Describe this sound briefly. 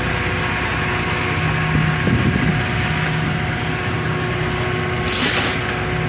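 Steady engine or machinery hum holding an even pitch.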